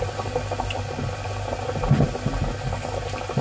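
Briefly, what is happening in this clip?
Chicken wings deep-frying in hot oil in a stainless steel pot: a steady crackling sizzle that grows busier.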